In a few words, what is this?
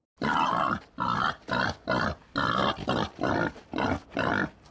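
boar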